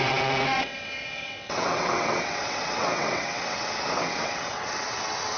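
A cordless oscillating multi-tool buzzing as it cuts away fiberglass. About one and a half seconds in, this gives way to a narrow belt file sander running steadily against the fiberglass, a hiss with a thin high whine.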